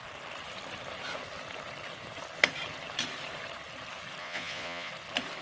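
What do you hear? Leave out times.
Sambal bawang chili paste sizzling and bubbling in a frying pan as a spatula stirs it, with scattered sharp clicks of the spatula against the pan.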